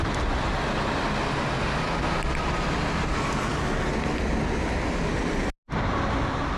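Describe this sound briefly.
Steady outdoor street ambience of road traffic, with a few light knocks.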